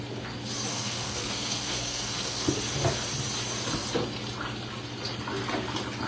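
Kitchen sink tap running into the basin for about three and a half seconds, then shut off, leaving a few small knocks of things handled in the sink.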